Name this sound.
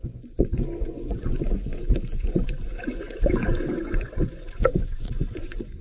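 water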